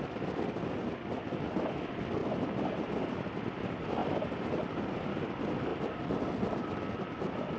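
Motorcycle riding at road speed: a steady rush of wind buffeting the microphone over the engine and road noise.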